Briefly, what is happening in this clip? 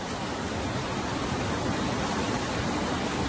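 Flash-flood water rushing in a torrent down a street, a steady churning rush of water.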